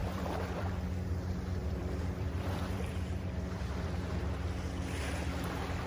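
Small waves washing onto a sandy beach, swelling and falling away every couple of seconds, over a steady low engine hum and some wind on the microphone.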